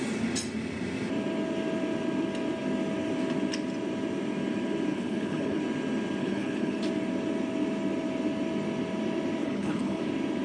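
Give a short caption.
Steady roar of a gas forge's burner, with a few sharp metallic clinks of tongs and tools.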